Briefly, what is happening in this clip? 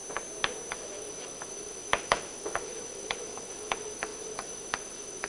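Chalk writing on a blackboard.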